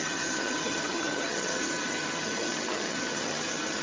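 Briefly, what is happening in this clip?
Hwacheon L1 2500 double-column machining center milling AL6061 aluminium with a 10 mm flat endmill at 10,000 rpm: a steady whine of several fixed tones over a steady hiss.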